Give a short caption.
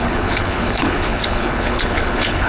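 Metal chopsticks and a spoon clicking and tapping against plastic side-dish containers and bowls while eating.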